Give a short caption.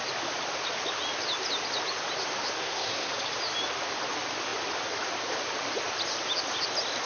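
Rushing mountain stream pouring over rocks, a steady water noise, with a steady high-pitched whine above it and small birds chirping in short bursts now and then.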